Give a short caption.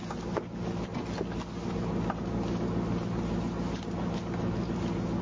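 Boat engine running steadily.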